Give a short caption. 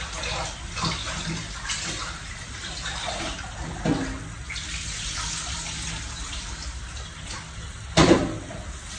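Pot of soup with vegetables and pork meatballs at a rolling boil, bubbling steadily.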